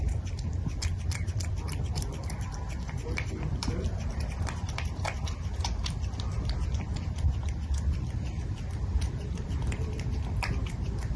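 A cat eating chunks of wet food from a bowl: quiet, quick, irregular wet clicks and smacks of chewing and licking, several a second.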